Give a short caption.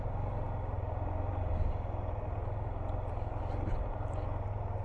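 Motorcycle engine running steadily as the bike is ridden, a constant low rumble with a few faint knocks from the rough track.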